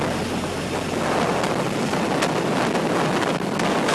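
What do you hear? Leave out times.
Wind rushing and buffeting over the microphone on a moving motorcycle, mixed with the motorcycle's engine running at road speed.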